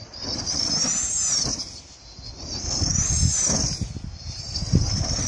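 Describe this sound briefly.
High-pitched whistling of a K2m radio-controlled glider flying dynamic-soaring laps at speed. The whistle swells and rises.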